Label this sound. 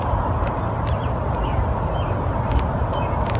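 dragonfly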